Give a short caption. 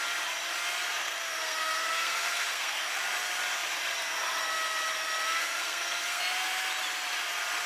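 A car's engine and road noise from inside the cabin, played back many times too fast. The engine becomes a high-pitched whine that wavers slowly up and down with the revs, over a steady hiss.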